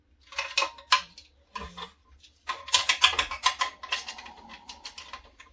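Sheet-metal robot frame and small hand tools clinking and clattering against each other and the work surface as the frame is turned and handled. A few knocks come about half a second in, then a run of quick metallic clicks fills the second half.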